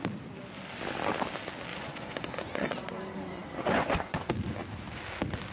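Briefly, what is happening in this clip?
Aerial fireworks display: a rapid, continuous string of sharp bangs and crackles.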